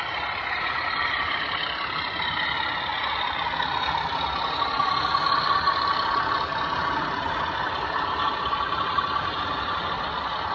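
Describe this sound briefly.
OO gauge model locomotive's DCC sound decoder playing a locomotive engine sound through its small onboard speaker as the model freight train runs along the track.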